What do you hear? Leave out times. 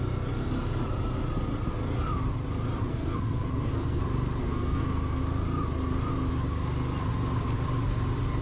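Vehicle engine running steadily while under way, a continuous drone with a slightly wavering higher whine over it.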